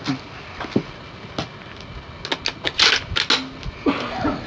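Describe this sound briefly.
Handling noise as a shooter settles prone behind a bolt-action rifle: scattered light clicks and rustles.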